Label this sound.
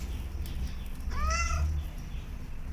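cat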